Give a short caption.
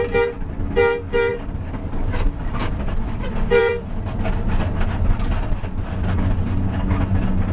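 Cabin noise of a Hino RK8 260 coach on the move: steady diesel drone, road noise and body rattles.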